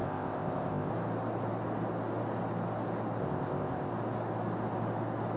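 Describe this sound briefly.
Steady in-flight cabin noise inside a Boeing 747-400: the rush of airflow and the drone of its four GE CF6-80C2 engines, with a strong low hum under it.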